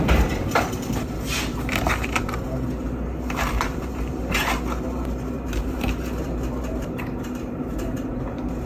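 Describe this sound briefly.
Metal kitchen tongs clicking and handling pieces of fried chicken and asparagus onto plastic plates.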